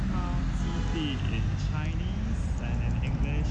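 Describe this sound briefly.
Steady low rumble of a motor vehicle, with indistinct voices talking over it.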